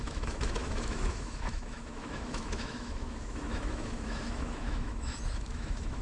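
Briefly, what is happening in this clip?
Wind rushing over the action camera's microphone as a mountain bike rolls along a dirt trail, knobby tyres on dirt, with frequent short clatters and knocks from bumps.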